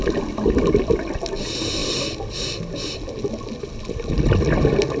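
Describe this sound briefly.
Scuba diver breathing through a regulator, heard underwater through the camera housing.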